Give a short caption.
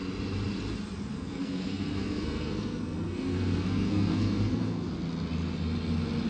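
Heavy diesel engine of a loaded dump truck running under load.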